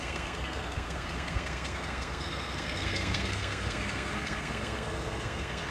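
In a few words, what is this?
diesel locomotive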